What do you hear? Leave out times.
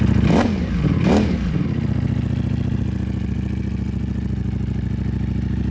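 Ducati Panigale V4 Speciale's V4 engine idling steadily.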